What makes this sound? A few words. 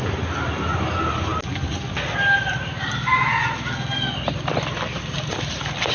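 rooster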